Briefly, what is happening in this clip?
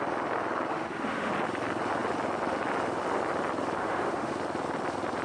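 Dirt bike engine running while the bike rides along.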